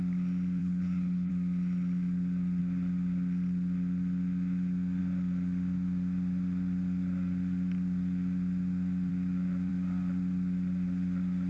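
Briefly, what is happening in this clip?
Weight-shift ultralight trike's engine and pusher propeller running steadily in cruise flight.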